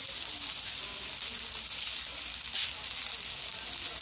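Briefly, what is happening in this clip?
Fried rice with egg and ham sizzling in a hot wok: a steady hiss.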